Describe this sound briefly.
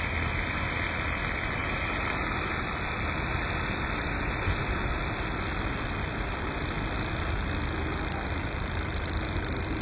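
Small solar-heated Stirling engine running steadily, its flywheels spinning.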